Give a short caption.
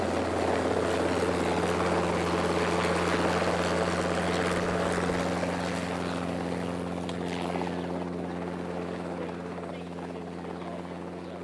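Helicopter hovering low.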